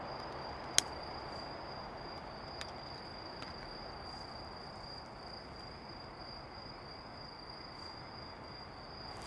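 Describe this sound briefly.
Night ambience of insects trilling in one steady, high-pitched tone over a faint even hiss.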